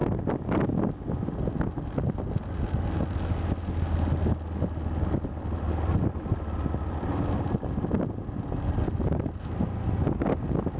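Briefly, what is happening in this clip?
Aprilia Pegaso 650 Strada's single-cylinder engine running under way on the road, with wind buffeting the microphone.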